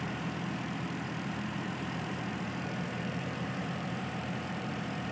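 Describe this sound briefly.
Fiat 480 tractor's three-cylinder diesel engine running steadily at constant speed under load, driving a thresher, whose drum whirs along with it.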